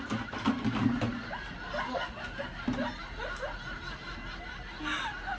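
People laughing in short bursts, with a sudden loud thump right at the start.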